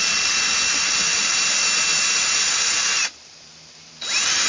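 Cordless drill with a 1/2-inch bit running at full speed, boring a hole through a van's roof access port cover. The motor stops a little over three seconds in, then spins up again with a rising whine near the end.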